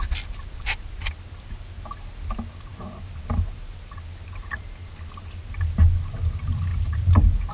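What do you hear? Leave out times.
Kayak being paddled on choppy water.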